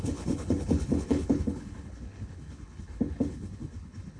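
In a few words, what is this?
crayon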